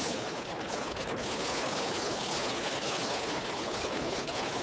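Wind buffeting the microphone: a loud, steady rushing noise with no let-up.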